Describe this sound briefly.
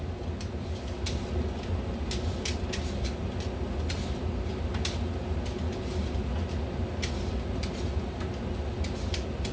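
Kitchen tap running into a stainless-steel sink while a Korean radish is rubbed clean under the stream by hand.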